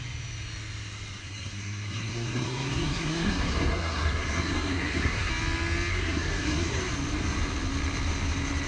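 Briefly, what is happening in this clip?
BMW S1000RR inline-four sport bike engine accelerating hard on the road.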